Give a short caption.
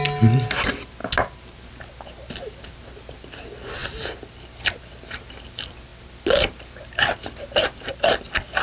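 Close-miked eating sounds: a person chewing.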